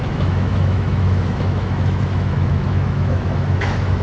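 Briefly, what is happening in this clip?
Engines and running gear of tracked armoured infantry fighting vehicles moving slowly past in a column: a steady deep engine hum, with a few sharp metallic knocks from the tracks.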